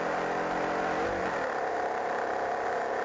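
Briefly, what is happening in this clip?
Open-wheel racing car's engine running hard on track, its note climbing steadily under acceleration.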